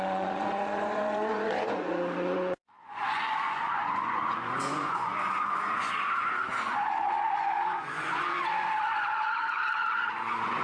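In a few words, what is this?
drift car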